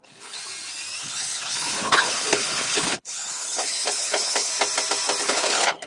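Cordless drill driving a screw into a pine board. The motor rises in pitch as it spins up, runs with rapid clicking, stops briefly about two and a half seconds in, then runs again.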